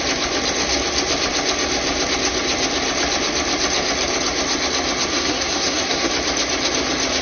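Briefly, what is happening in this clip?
Sewing machine stitching a straight seam along the edge of a paper piece.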